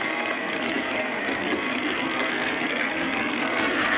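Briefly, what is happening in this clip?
Intermodal freight train cars rolling past: a loud, steady rumble and rattle of steel wheels on the rails as double-stack container cars go by.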